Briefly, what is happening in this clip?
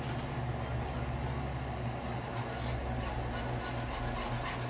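A wire whisk stirring thick, creamy cheese sauce in a metal skillet, scraping around the pan with a few sharp clicks of wire against metal, over a steady low hum.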